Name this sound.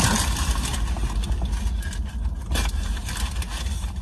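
rustling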